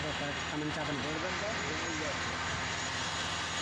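Indistinct talking for the first two seconds or so, over a steady background of noise and a low hum that carries on throughout.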